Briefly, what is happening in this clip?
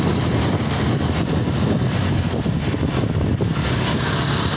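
Steady, loud rush of wind and road noise with a motorcycle engine running underneath, heard from a moving motorbike.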